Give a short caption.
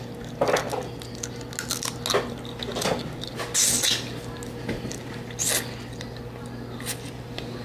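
Close-up chewing and lip-smacking on cooked Dungeness crab meat, with a few crunches, heard as irregular short smacks and clicks spread through the stretch.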